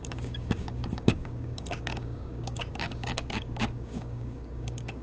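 Typing on a computer keyboard: irregular key clicks in small clusters, over a steady low hum.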